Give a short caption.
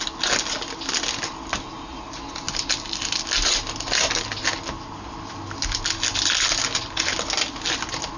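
Plastic wrapping on a box and packs of trading cards being torn open and crinkled by hand: irregular crackling and rustling, with sharper tearing now and then.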